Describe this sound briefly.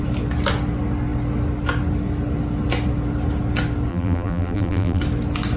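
Light, scattered clicks and taps of fingers pressing and folding double-sided tape along the inside edge of a wooden picture frame.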